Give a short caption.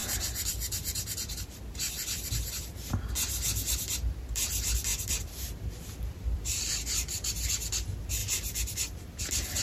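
Marker nib drawing short strokes on tracing paper: faint, quick scratchy strokes in runs with brief pauses between them.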